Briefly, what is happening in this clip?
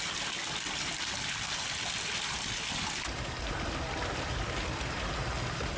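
Water trickling and splashing from a stone spout into a footbath basin.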